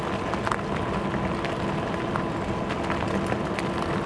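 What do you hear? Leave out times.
Lectric XP Lite e-bike riding fast over desert gravel: a steady rush of tyre and riding noise with small crackling clicks from the gravel, and a faint steady whine underneath.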